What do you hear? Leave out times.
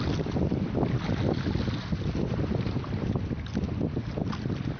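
Wind buffeting the microphone over water washing against the hull of a small outrigger boat, a steady low rush, with a few light knocks on the boat.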